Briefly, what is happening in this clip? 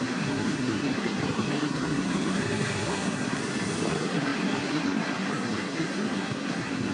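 Double-stack intermodal container cars of a freight train rolling past, a steady rumble of steel wheels on the rails.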